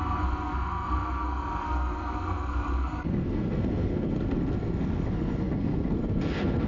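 Ka-52 Alligator attack helicopter in flight. A steady turbine whine runs over the low throb of its coaxial rotors, then after a cut about three seconds in there is a rough rush of rotor and wind noise, with a brief hiss near the end.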